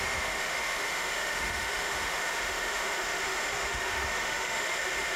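Sharp LMV-50 vertical milling machine running, a steady mechanical whir with an even high whine.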